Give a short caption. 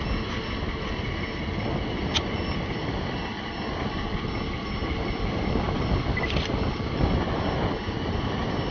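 Heavy diesel construction machinery running steadily, a mobile crane working a lift.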